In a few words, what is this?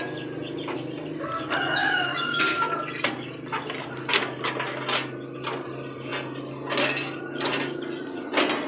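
rooster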